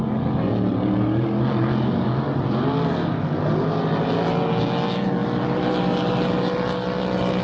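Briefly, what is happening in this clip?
Supercharged methanol V8 race boats running at speed across the water, a loud, steady engine drone.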